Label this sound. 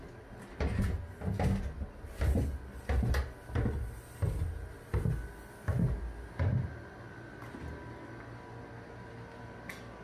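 footsteps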